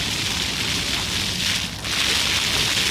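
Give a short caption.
Floor fountain: water jets shooting up from nozzles in the paving and splashing back onto the wet stone, a steady spattering hiss.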